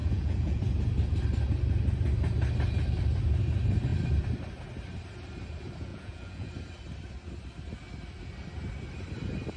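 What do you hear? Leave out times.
Freight cars rolling past on steel wheels: a heavy rumble with clacks over the rail joints and a faint thin squeal from the wheels.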